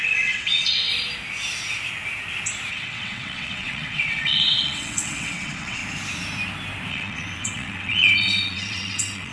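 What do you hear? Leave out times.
Several birds calling and chirping.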